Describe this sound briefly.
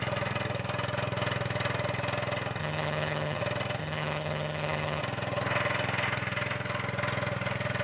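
A tractor's diesel engine running steadily with a low clattering note.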